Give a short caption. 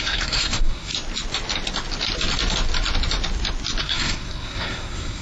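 Typing on a computer keyboard.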